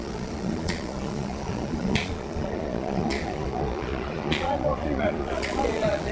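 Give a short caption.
Factory machinery running with a steady hum, and irregular clicks and knocks from the conveyor line and its handling, with people talking in the background.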